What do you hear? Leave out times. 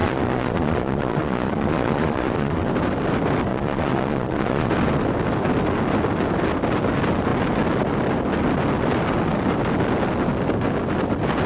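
Steady rush of wind on the microphone over the rolling noise of a passenger night train running at speed, heard from the carriage side at a window.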